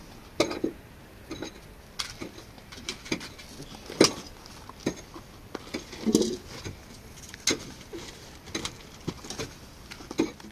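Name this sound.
knocking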